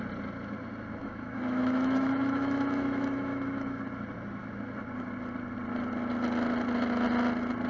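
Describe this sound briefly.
Triumph Tiger Sport's three-cylinder engine, heard from on board while riding, revving up and easing off again and again, its pitch rising and falling several times as it accelerates and slows.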